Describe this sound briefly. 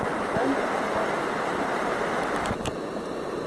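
Mountain stream rushing over rocks as a steady hiss of water.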